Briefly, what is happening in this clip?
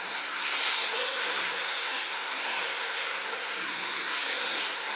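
Several radio-controlled off-road racing cars running together on a track, their small motors constantly rising and falling in pitch as they accelerate and brake, overlapping one another.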